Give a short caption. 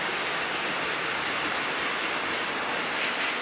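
Long container freight train rolling past: a steady rush and rumble of wagon wheels on the rails with clatter over the joints, and thin high squealing tones from the wheels.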